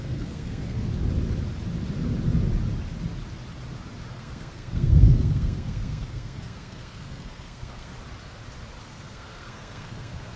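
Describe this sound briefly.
Heavy rain falling steadily.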